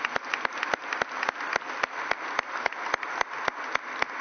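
Congregation applauding, with sharp nearby claps standing out at a quick, even pace over the wider clapping.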